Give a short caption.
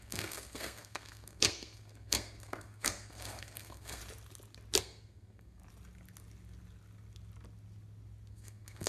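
Hands kneading, poking and stretching glittery slime: sticky squishing and crinkling, with irregular sharp pops and snaps.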